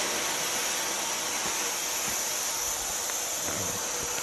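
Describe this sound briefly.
Compressed air and water hissing out of the opened drain valve at the bottom of a Northstar 8-gallon air compressor tank, starting abruptly and slowly fading as the roughly 25 psi of tank pressure bleeds down.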